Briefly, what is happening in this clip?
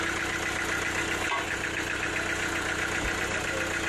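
Band sawmill machinery running steadily, a constant drone with a fast, even beat.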